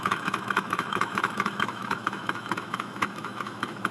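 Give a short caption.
Two small low-temperature-differential Stirling engines running, one with a steel-wool regenerator in its displacer.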